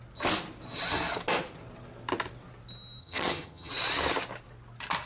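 Cordless impact driver running in two short bursts of about a second each, backing out the screws of a chainsaw's air filter housing cover. Sharp clicks come as each run starts and stops, and a few more clicks follow near the end.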